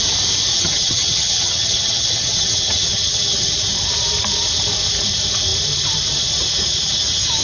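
Steady, shrill chorus of insects with a fast pulsing texture, with one sharp click about four and a half seconds in.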